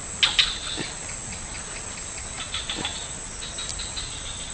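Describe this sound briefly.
Steady high-pitched insect buzz.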